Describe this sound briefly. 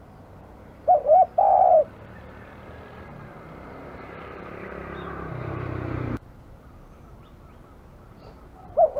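Spotted dove cooing.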